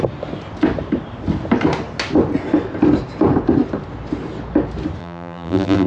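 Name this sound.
hammer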